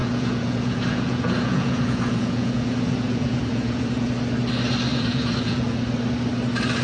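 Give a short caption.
Coloured pencil scratching on sketchbook paper as a drawing is coloured in, with a couple of brief louder strokes, over a steady low hum.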